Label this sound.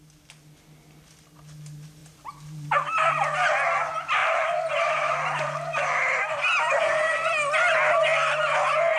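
beagle pack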